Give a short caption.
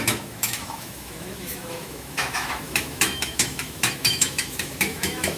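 A flat metal spatula scraping and clanking irregularly against a steel karahi wok as chicken karahi is stirred, with the curry sizzling in the pan.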